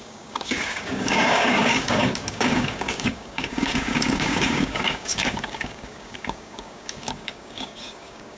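Irregular rustling, bumps and sharp clicks from a handheld camera being moved about among cables and desk items, loudest about a second in and quieter toward the end.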